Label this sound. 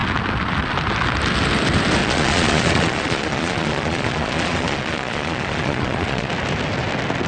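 wind and water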